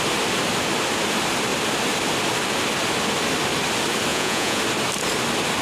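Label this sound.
river water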